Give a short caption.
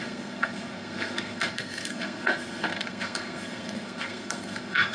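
Large kitchen knife cutting through a chilled coconut turrón with a hardened chocolate coating: a scattered series of sharp clicks and cracks as the set chocolate layer gives way under the blade.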